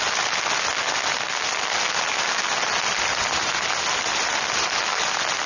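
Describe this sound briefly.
Steady rain falling: a dense, even hiss full of the patter of individual drops.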